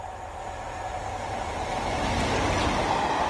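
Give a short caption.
A locomotive-hauled passenger train passes close by without stopping.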